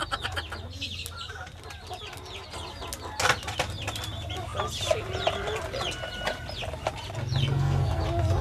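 Chickens clucking in a cage close by, with small clicks and crinkles from a foil sachet being handled. A low hum starts near the end and is the loudest sound.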